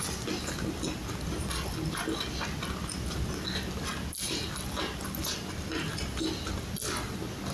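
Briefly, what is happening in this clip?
Close-up chewing of raw leunca (black nightshade) berries and rice.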